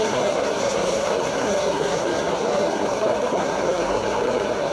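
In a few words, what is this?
noise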